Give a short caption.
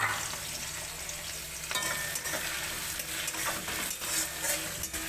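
Chopped onions sizzling in hot oil with whole spices in a kadai, the sizzle surging as they go in and settling a little as they are stirred, with scrapes and knocks of the spoon against the pan.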